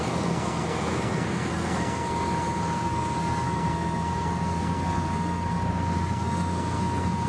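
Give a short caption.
Cessna 182RG's six-cylinder piston engine and propeller droning steadily in cruise, heard inside the cabin. A thin high whine fades in and out over the drone.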